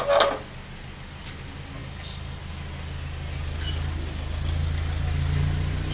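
A steady low motor hum that grows louder about halfway through, with two short sounds just at the start.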